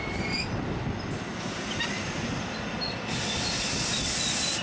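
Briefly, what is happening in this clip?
Double-deck passenger coaches rolling past on steel rails.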